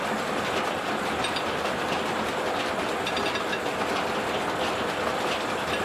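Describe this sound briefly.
Steam-powered sawmill machinery running steadily.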